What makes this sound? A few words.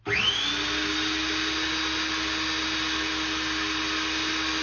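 food processor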